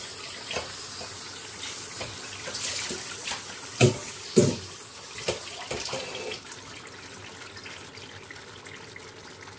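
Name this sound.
sizzling pot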